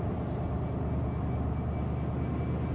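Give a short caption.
High Speed Train passing close by.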